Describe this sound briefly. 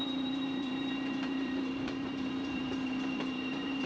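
Passenger train led by Burlington Northern EMD F-unit diesel locomotives rolling past.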